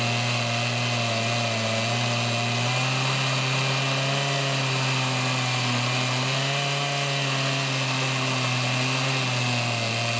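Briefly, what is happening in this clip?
An electric mill running steadily: a strong motor hum whose pitch wavers slightly, over an even hiss.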